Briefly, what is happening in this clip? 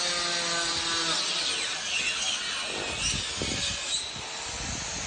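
A power tool running with a harsh, rasping hiss.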